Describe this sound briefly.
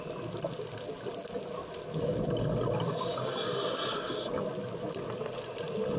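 Scuba diver breathing through a regulator underwater: hissing inhales alternating with bursts of bubbling exhaled air, about three breaths in all.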